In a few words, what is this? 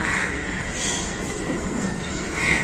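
crow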